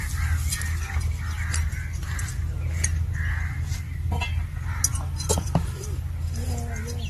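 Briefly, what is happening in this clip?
Crows cawing repeatedly.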